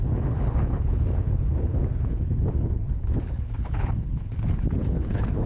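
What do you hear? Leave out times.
Loud wind buffeting on a helmet-mounted camera's microphone as a mountain bike descends a dirt trail at speed, mixed with knocks and rattles from the bike over rough ground.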